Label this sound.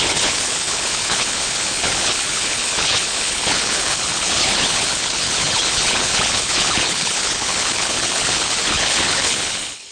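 angle grinder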